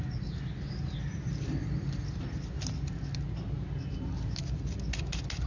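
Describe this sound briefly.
Candy lollipop wrappers crinkling and tearing as they are unwrapped by hand, in several short bursts, over a low steady hum.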